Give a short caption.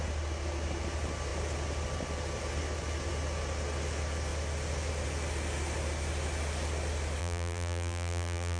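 Steady, loud, low engine drone that holds unchanged throughout.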